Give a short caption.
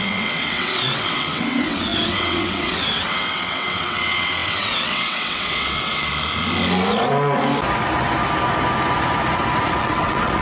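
Electric animal clippers whining on a cow's tail.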